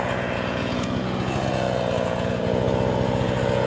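Two-stroke chainsaw idling steadily, held at rest after a birch has been felled.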